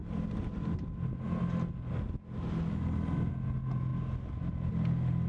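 Fishing boat's motor running steadily at low speed, a low hum, with knocks and handling noise on board.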